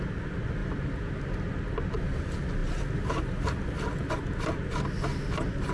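Screwdriver undoing the screws on the case of a MET AIR T-100 air-mattress compressor, opening it to check the fuse: light scraping, with a run of small clicks starting about one and a half seconds in, over steady low background noise.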